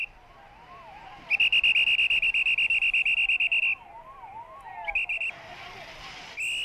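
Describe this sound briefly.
Long shrill blasts on a traffic police whistle, five of them of differing length, over an emergency vehicle siren in yelp mode, its tone sweeping quickly up and down further back.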